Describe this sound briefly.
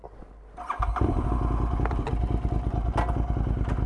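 Royal Enfield Interceptor parallel-twin engine, bored out to 865cc and running high-flow headers and mufflers, pulling away from a standstill.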